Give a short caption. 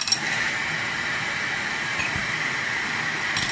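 Electric hand mixer running steadily, its wire beaters whipping egg whites to stiff peaks in a ceramic bowl.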